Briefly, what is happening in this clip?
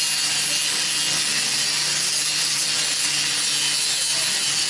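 Handheld electric angle grinder running steadily, its disc grinding against a steel workpiece with a continuous, bright grinding noise.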